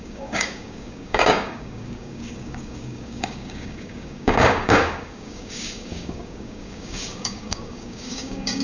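A chrome Zippo lighter being handled and turned over in the hands: scattered light metal clicks and taps, with a louder clack about a second in and two more close together about four and a half seconds in.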